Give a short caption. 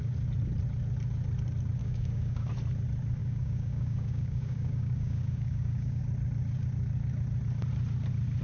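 Small boat engine running steadily with a low hum.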